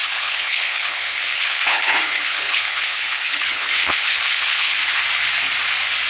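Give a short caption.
Bottle gourd pieces and moong dal sizzling in hot oil in a wok as a wooden spatula stirs them: a steady hiss.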